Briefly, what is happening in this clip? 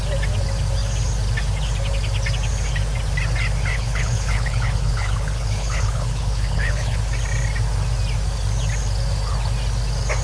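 White-faced whistling duck ducklings peeping, in a dense run of short high peeps in the latter half.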